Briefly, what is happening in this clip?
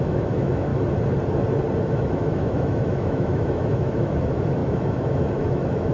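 Steady in-flight cockpit noise of an Eclipse 500 twin-turbofan very light jet: a constant rush of airflow and engine hum that holds one level throughout.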